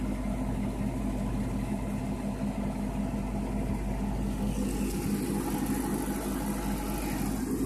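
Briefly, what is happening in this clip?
1952 Ford tractor's four-cylinder engine running steadily at low speed as the tractor drives along pulling a tined rake over gravel.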